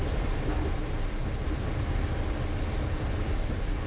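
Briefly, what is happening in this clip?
Steady cockpit noise of a Boeing 737-800 with its CFM56-7B engines running at idle during taxi: a low rumble under an even hiss of air.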